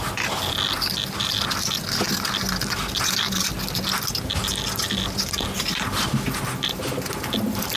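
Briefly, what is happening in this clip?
Cardboard pieces of a board-game marble dispenser being folded and slotted together by hand.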